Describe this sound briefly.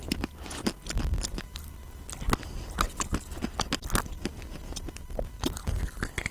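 Pieces of chalk, some coated in a brown paste, bitten and chewed right against a lavalier microphone: dense, irregular crunching and crackling.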